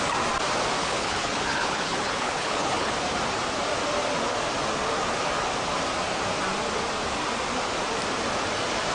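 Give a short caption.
Steady rushing of a large indoor waterfall.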